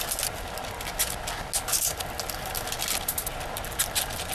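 Insulated electrical wires being handled and bunched together by hand in a plastic junction box: scattered light clicks and rustles of wire insulation against plastic, with a couple of louder clicks about two seconds in.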